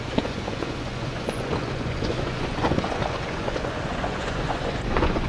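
Off-road vehicle crawling slowly over a gravel and rock trail: tyres crunching and popping loose stones in irregular crackles over a low steady rumble, a little louder about five seconds in.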